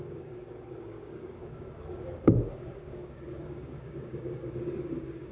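A single sharp click about two and a half seconds in as the replacement drill motor is handled and fitted into the drill's plastic housing, over a steady low hum.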